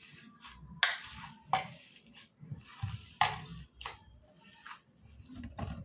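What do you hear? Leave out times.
A hand mixing and mashing spiced boiled potato in a stainless steel kadhai.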